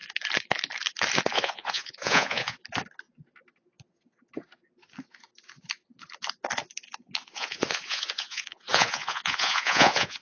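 Trading card packs being torn open by hand, the wrappers crinkling and crackling while the cards click and rustle against each other. The handling comes in dense spells during the first three seconds and again from about six seconds to near the end, with scattered clicks in between.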